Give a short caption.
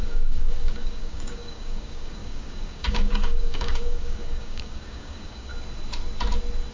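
Computer keyboard keys clicking as a short command is typed, in irregular bursts of keystrokes with brief pauses between them.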